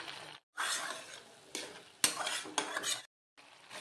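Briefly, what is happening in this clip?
Flat metal spatula stirring and scraping a wet banana-stem and mustard-paste mash in a kadai, with scattered clicks of metal on the pan over a low sizzle.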